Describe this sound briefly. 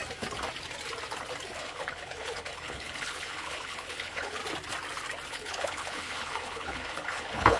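Liquid trickling and sloshing in kitchen work, with scattered clicks and knocks.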